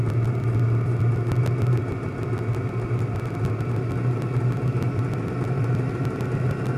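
Vevor 5 kW diesel air heater running through its start-up as the burner builds pressure and temperature after ignition: a steady fan-and-combustion rush over a low hum, with faint light ticks from the fuel pump.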